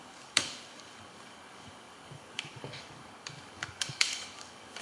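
A laptop being handled and opened: one sharp click about half a second in, then a run of small clicks and taps.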